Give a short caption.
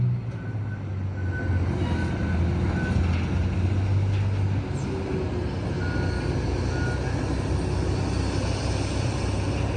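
Komatsu HD785 mining dump truck reversing.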